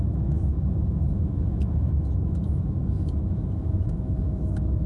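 A car driving along a road: a steady low rumble of road and engine noise. From about three and a half seconds in, a faint whine slowly drops in pitch.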